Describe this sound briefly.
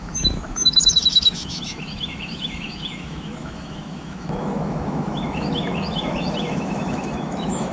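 Songbirds calling outdoors: repeated quick runs of high chirps and short trills, coming in several bouts.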